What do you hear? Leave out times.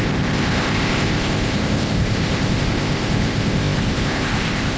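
Inside a car driving through heavy rain: a steady wash of rain and wet-road tyre noise, with the engine running low underneath.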